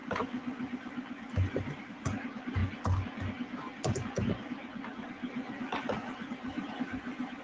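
Computer keyboard keystrokes and mouse clicks, scattered single clicks and quick runs of two or three, over a faint steady low hum.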